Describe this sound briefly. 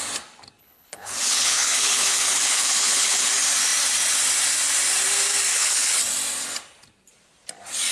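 Water spraying hard from a pump-fed spray gun, a loud steady hiss over a low pump hum, in four long spells.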